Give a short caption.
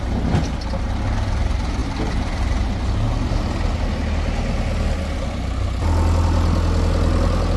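Heavy diesel engines of a JCB backhoe loader and tractors running and idling as mud is loaded into a trolley. The engine note shifts several times.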